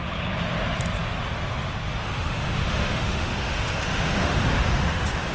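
Boeing 737-800's CFM56 jet engines running as the airliner rolls out along the runway after touchdown, a steady rushing jet noise that grows louder as it passes close by. Wind buffets the microphone with a low rumble.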